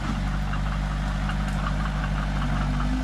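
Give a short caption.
Diesel engine of an old tracked excavator running steadily as it digs.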